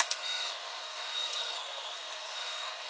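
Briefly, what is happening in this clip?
Benchtop drill press running with a 5/16-inch bit.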